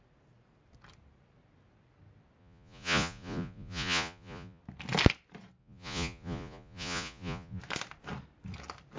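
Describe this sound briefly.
Thick blue slime squeezed and kneaded by hand, giving a dense run of sharp crackling clicks and wet pops.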